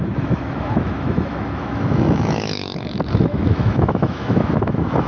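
Moving road vehicle driving along a paved road: steady engine and road noise, with wind buffeting and crackling on the microphone, and a short hiss that swells about halfway through.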